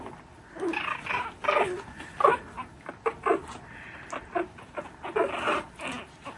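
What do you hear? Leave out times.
Three-week-old Havanese puppies playing and wrestling, making many short, faint squeaks and grunts scattered through.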